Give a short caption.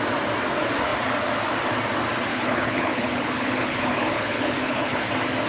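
Large fan running with a steady rush of air, with a faint steady hum beneath it; no revving.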